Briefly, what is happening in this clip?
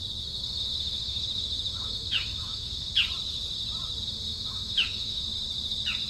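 Outdoor ambience of birds and insects: a steady high-pitched insect drone.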